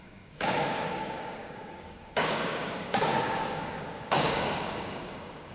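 Badminton rally: a shuttlecock struck back and forth with rackets, five sharp hits starting about half a second in, spaced one to two seconds apart. Each hit rings on in the echo of a large hall.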